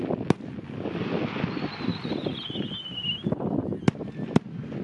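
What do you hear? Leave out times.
Fireworks going off: three sharp bangs.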